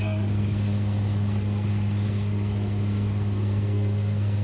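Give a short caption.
Turboprop airliner's propeller engines heard from inside the cabin: a loud, steady low drone with a constant pitch.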